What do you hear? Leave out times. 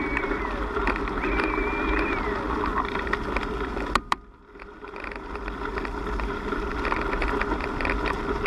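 Riding noise of a bicycle on a gravel track, picked up by a camera riding with it: steady rumble of tyres on gravel and wind rushing over the microphone.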